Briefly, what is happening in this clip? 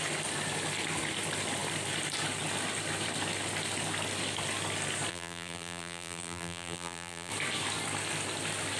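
Chicken simmering in a thick spiced chili sauce in a nonstick frying pan, sizzling and bubbling steadily with scattered sharp crackles as the sauce cooks down.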